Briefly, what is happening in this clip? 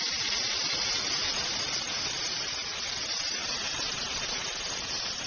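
The spark gap of a high-voltage Tesla hairpin circuit firing continuously.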